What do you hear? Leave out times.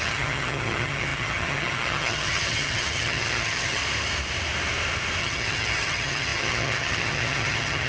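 Loud, steady rush of freefall wind over a skydiver's helmet-mounted camera microphone.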